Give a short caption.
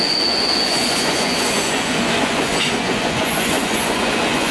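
CP Rail grain train's covered hopper cars rolling through a curve, a steady rumble of wheels on rail.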